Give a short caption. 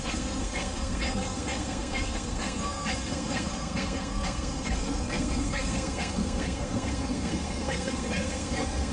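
Narrow-gauge steam locomotive working a train slowly over curved track.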